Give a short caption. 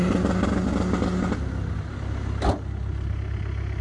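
Off-road 4x4's engine revving up and dropping back again and again over a steady low rumble.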